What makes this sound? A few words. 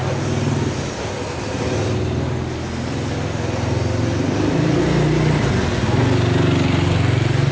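motor scooter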